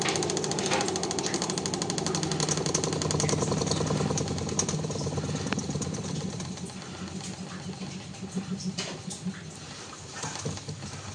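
Spin-dryer motor of an Aqua twin-tub washing machine running with a steady hum, turning the spin basket, newly fitted in place of a badly damaged original. About halfway through the hum grows quieter and more uneven.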